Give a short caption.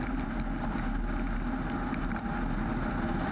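Steady rumble of the chase vehicle's engine and road noise picked up by a GoPro, with a faint steady hum and scattered light ticks on top.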